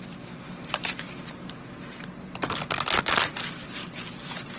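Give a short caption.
A deck of oracle cards (Notes from the Universe) being shuffled in two short bursts of rapid flicking.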